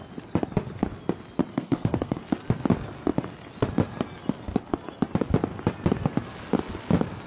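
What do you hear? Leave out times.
Starmine fireworks barrage.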